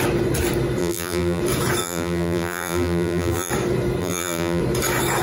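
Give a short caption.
Spoon stirring thick, hot pecan praline mixture in a glass bowl.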